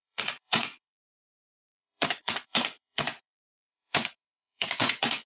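Computer keyboard keystroke clicks, about a dozen single keys struck in three uneven runs with pauses between, typing out a title letter by letter.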